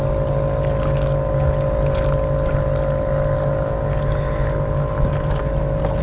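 A boat engine running steadily at a constant pitch, a low hum with a thin whine over it, with a few faint knocks.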